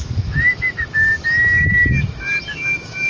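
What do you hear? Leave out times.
Wild birds calling: a quick run of short high chirps.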